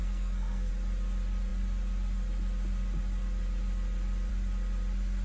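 A steady low hum with a faint hiss over it, holding an even level with no clear change.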